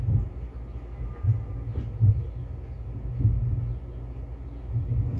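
A steady low rumble with a few soft thumps, the strongest about two seconds in.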